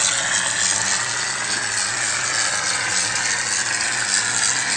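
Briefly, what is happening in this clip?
Plastering machine running steadily.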